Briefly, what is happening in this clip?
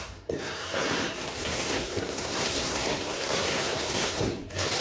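Packing paper rustling as it is pulled back and lifted out of a cardboard box by hand, in uneven stretches.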